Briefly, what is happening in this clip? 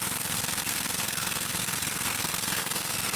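Impact wrench tightening a truck's front axle nut through a 35 mm socket.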